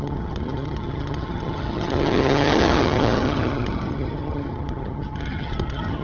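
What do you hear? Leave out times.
A car driving, with steady engine and road rumble and scattered light clicks throughout.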